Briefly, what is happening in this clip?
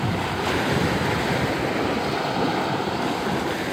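Small sea waves breaking and washing up a sandy shore.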